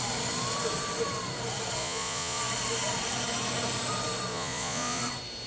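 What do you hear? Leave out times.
CNC router cutting circles in pink foam: a steady high hiss from the spindle, with stepper motors whining in pitches that rise and fall as the axes trace each curve.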